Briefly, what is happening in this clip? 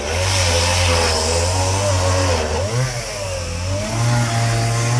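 Petrol chainsaw running at some distance, its engine speed rising and falling over and over as it cuts through wooden pallet crates.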